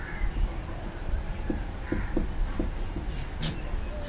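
High-pitched chirping repeated at a steady pitch, quick at first and then slowing to two or three chirps a second, with a few faint taps and scrapes of a marker on a whiteboard.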